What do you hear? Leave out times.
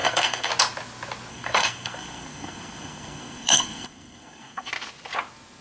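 Typing on a computer keyboard.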